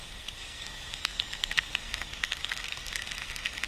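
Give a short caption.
Steady rush of Victoria Falls heard through heavy spray.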